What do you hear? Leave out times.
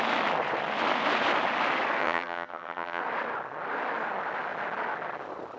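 KTM 350 EXC four-stroke dirt bike engine running as the bike rides along a dirt trail, with wind rushing over the camera microphone.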